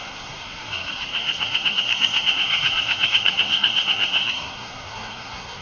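A bird singing one trill of evenly repeated notes, about eight a second, starting about a second in and lasting about three and a half seconds.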